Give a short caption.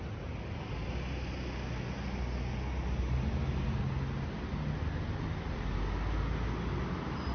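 Road traffic going past: engines and tyre noise swell and fade as vehicles pass.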